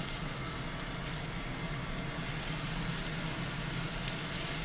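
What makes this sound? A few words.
frying food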